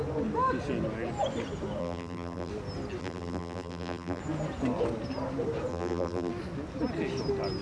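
A German shepherd-type dog whining in short rising and falling notes, under a low murmur of voices, with birds chirping now and then.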